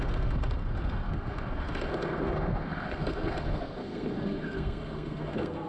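Wind rumbling on the microphone while riding an electric scooter, with road noise underneath. Just before the end, a short beep that could be a horn.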